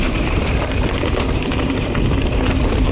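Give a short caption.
Mountain bike riding down a rooty singletrack: tyres rolling over dirt and roots and the bike and chain rattling, with wind noise on the microphone.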